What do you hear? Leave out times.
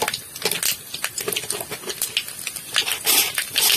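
Dried red chillies frying in a little hot oil in a wok, sizzling with irregular crackles and pops.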